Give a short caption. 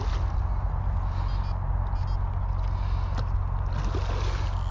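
A hooked carp splashing at the surface close to the bank as it is played toward the landing net, in irregular bursts.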